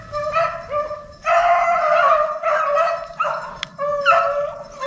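Pack of rabbit-hunting dogs barking and yipping as they work a rabbit's scent trail: a quick run of short, high calls, about two a second. A puppy is among them, trying to lead the pack.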